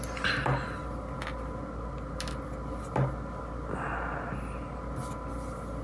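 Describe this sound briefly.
Small parts of a fidget toy being handled and fitted together by hand.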